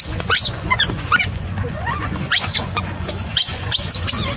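Newborn macaque screaming in distress: about a dozen short, shrill squeals that sweep sharply upward in pitch, with a pause of about a second in the middle.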